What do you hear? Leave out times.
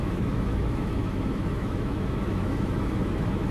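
Steady noise inside a car crawling in traffic in heavy rain: a low engine hum under the even hiss of rain on the windshield and body.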